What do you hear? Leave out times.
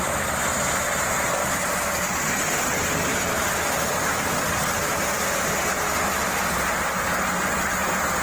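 Engine-driven corn sheller that takes whole unhusked ears, running steadily at work as ears are fed in: a loud, even mechanical din with a low engine hum underneath.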